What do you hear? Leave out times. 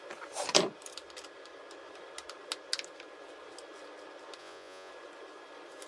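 Scattered metallic clicks, taps and clinks of a hand tool and small parts as an Allen key works the ignition coil screws out of a Poulan 2150 chainsaw.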